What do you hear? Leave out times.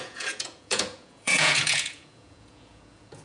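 Pliers and small metal hand tools clicking, snapping and clattering against the microwave's wiring and chassis as the high-voltage diode is unhooked and removed, in irregular clicks with a few louder knocks.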